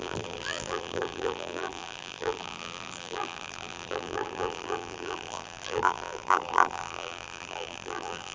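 A dog whining and yipping in quick, repeated short calls throughout, with a few louder, sharper calls about five and a half to six and a half seconds in.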